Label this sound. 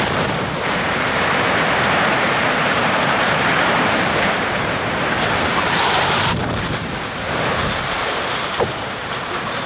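building implosion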